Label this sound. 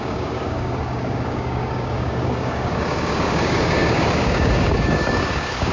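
truck engine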